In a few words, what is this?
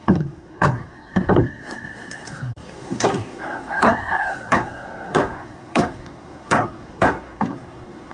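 hammer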